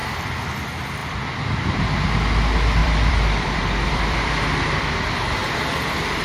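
Articulated city bus's engine running at the stop, with a deeper low rumble swelling about two seconds in and easing off a second and a half later, over steady traffic noise.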